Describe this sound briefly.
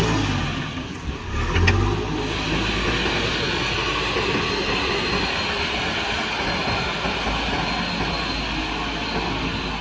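Diesel engine of a JCB backhoe loader running under load as its front bucket pushes soil.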